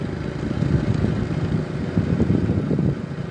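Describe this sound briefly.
A vehicle's engine runs steadily while driving over a rough dirt road bed.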